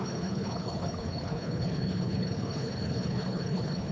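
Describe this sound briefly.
Steady low background hum with two faint, steady high-pitched tones above it.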